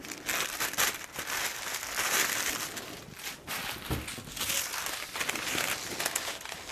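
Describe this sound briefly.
Old paper sewing-pattern pieces being handled and unfolded, a soft, irregular rustling and crinkling of paper that comes and goes.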